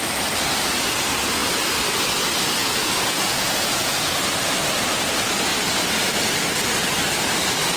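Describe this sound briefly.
Waterfall pouring into a rocky pool: a steady, dense rushing of falling water.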